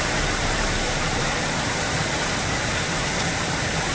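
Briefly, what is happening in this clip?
Steady rain falling on the leaves of a Chinese fringe tree: an even hiss of drops over a low, constant rumble.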